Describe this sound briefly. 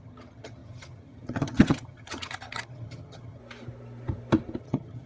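Plastic food containers and jars knocking and clattering as they are taken out of a refrigerator, in two clusters of clicks and knocks.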